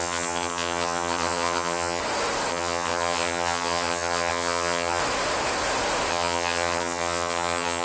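A passenger train running over a steel truss rail bridge, heard from on board: wheels on rails and the train's running noise make a loud, steady, even din without separate wheel clacks.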